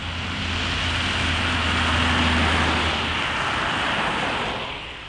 Sound effects > Vehicles
Car00060103CarMultiplePassing
rainy, field-recording, car, vehicle, automobile, drive